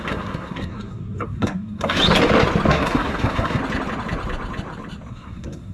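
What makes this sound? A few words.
lawn mower engine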